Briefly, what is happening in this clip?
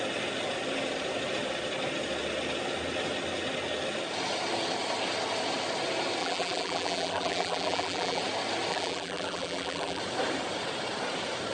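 Gear hobbing machine running steadily as its hob cutter cuts teeth into a stainless steel pinion shaft: a continuous mechanical cutting and drive noise.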